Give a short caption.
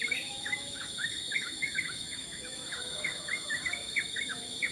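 Morning bird chorus: many small birds chattering in quick, overlapping chirps, over a steady high-pitched trilling of insects.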